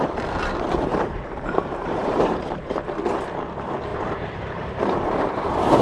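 Wind buffeting the microphone while riding a Onewheel over sand, a steady rushing noise that swells into a louder burst near the end.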